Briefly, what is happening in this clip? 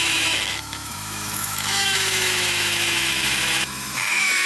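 Corded hammer drill boring into concrete with a masonry bit.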